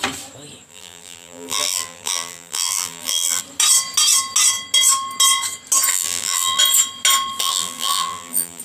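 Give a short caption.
Rapid metallic clinking with ringing as a steel bowl is tapped and scraped empty of its tempered oil, garlic and curry leaves over a glass bowl: a few light clicks.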